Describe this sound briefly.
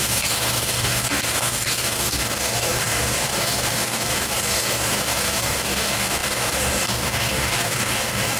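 Chicken pieces sizzling as they fry with garlic in oil in a nonstick pot, steady throughout, with short scraping ticks and taps as they are stirred and turned.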